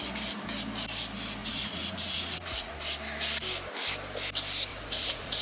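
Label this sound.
paintbrush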